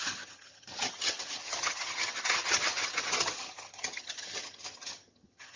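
Crinkling and rustling of the thin paper sheets that hold edible silver leaf (varq), handled and peeled away as the leaf is pressed onto a sweet. It is dense and crackly from about a second in, then dies away about a second before the end.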